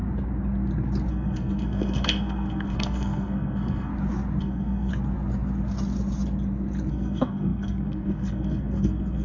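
Close mouth sounds of chewing cooked sea snails, with small clicks from the snail shells being handled and one sharper click about two seconds in. A steady low hum runs underneath.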